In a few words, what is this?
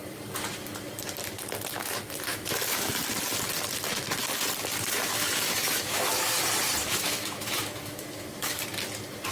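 plastic bag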